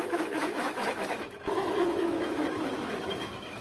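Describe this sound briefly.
Wood-working machinery in a matchstick factory: a rotary veneer-peeling lathe turning a log and peeling off a thin continuous sheet of veneer, with a fast steady mechanical clatter.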